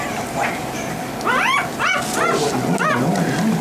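A Rottweiler puppy whining: a string of about six short, high-pitched cries, each rising and falling in pitch, starting about one and a half seconds in.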